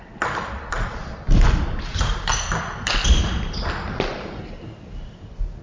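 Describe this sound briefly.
Table tennis ball being hit back and forth with rubber paddles and bouncing on the table, giving a long run of sharp ticks over two rallies with short pauses between points.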